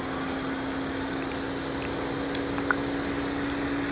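A steady mechanical hum at one unchanging pitch, with a single short click about three seconds in.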